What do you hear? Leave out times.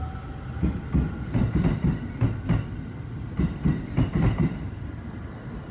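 Electric train moving along the platform: a steady electric whine.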